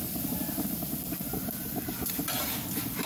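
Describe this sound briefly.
Steady low rumble of a gas flat-top griddle's burners, with faint scattered crackles of sauced brisket and rolls sizzling on the hot plate.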